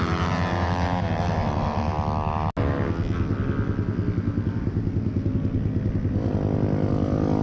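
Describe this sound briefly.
Motorcycle engines running: a steady engine note underneath, with a racing motorcycle's engine rising and falling in pitch as it is revved through the gears around the track.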